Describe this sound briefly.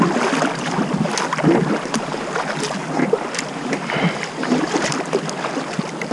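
Kayak paddle strokes splashing in lake water.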